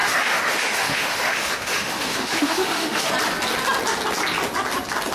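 Audience applauding, a dense patter of many hands clapping, which cuts off suddenly near the end.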